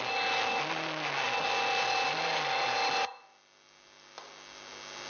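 Soundtrack of a projected silent horror-film clip: a steady noisy drone with held tones and a slow, repeating rise-and-fall beneath it. It cuts off abruptly about three seconds in, at a cut between clips, leaving a faint hum that slowly swells.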